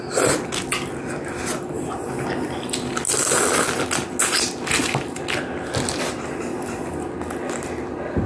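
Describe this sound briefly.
Boiled crawfish being cracked and peeled by hand, with chewing.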